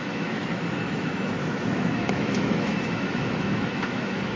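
Steady cabin noise of a Fokker 70 climbing out, the rumble of its two rear-mounted Rolls-Royce Tay turbofans mixed with rushing air, heard from a window seat. A couple of faint clicks come about halfway through.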